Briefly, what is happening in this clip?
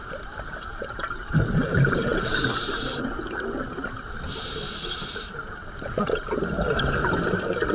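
A scuba diver breathing through a regulator, heard underwater through a camera's waterproof housing.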